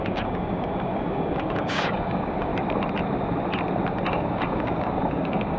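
Muddy flash-flood water rushing down a forest stream, a steady rushing noise, with scattered small ticks and one louder click about two seconds in. The stream has risen suddenly after a short heavy downpour.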